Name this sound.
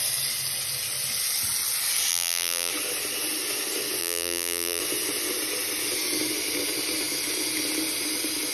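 faucet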